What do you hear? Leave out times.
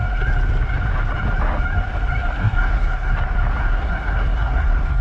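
Mountain bike riding fast along a dirt singletrack: heavy wind and trail rumble.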